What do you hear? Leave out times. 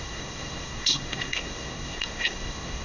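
Steady hiss from an underwater camera, with sharp clicks in small clusters.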